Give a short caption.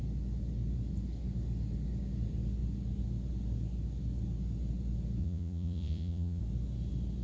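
Steady low hum made of several fixed low tones over a low rumble, even in level throughout.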